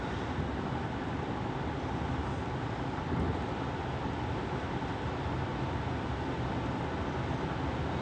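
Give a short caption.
Steady road noise inside a moving car's cabin at highway speed: tyres and engine running evenly.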